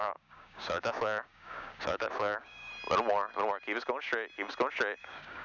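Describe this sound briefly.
A person talking over the aircraft intercom nearly throughout, with a low engine hum beneath.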